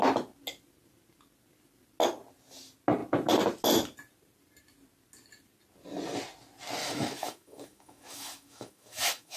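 Metal vacuum cleaner motors being set down and handled on a tile floor: a series of short knocks and clinks, loudest about three and a half seconds in, with softer scraping and rustling later and a few more clicks near the end.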